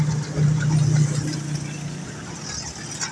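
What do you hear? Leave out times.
Road traffic: car and motorcycle engines running past.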